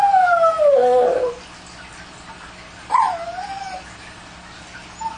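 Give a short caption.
A dog howling and crying. There are three long wails that start high and slide down, with shorter whining cries between them, over a steady low hum.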